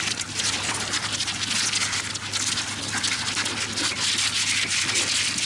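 Paper towel rustling and rubbing between the fingers as it is rolled up tightly into a thin strand: faint, irregular crinkling.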